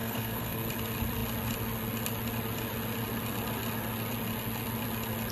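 Motorized display turntable turning, a steady, quiet low electric hum with a light hiss.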